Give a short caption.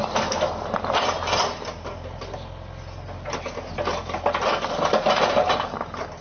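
Excavator diesel engine running steadily while its steel bucket scrapes and scoops broken concrete paving blocks, the blocks clattering against each other and the bucket several times.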